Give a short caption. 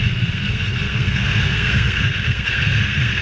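Wind rushing over a helmet-mounted camera on a moving motorcycle, with the bike's engine running underneath at road speed.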